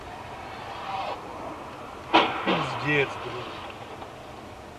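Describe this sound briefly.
A car collision in the junction ahead.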